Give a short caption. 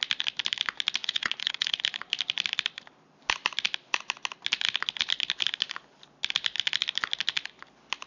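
Fast, continuous typing on a GEONLAB F1-8K mechanical keyboard with lubed linear switches made from NovelKeys Cream stems in Cherry black nylon housings, on an FR4 plate under GMK Pulse keycaps: a dense run of key strikes bottoming out, broken by a few brief pauses.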